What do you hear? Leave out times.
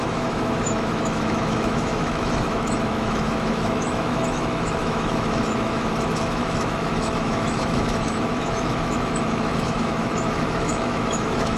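Farm tractor's diesel engine running at a steady road speed, heard from inside the cab, with scattered light rattling clicks.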